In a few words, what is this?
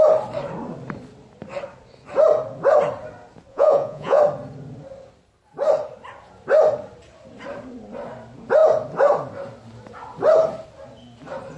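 dog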